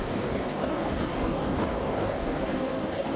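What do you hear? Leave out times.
Manx Electric Railway car running along the line: steady rumble of wheels on the rails with scattered rail-joint clicks and a faint steady hum underneath.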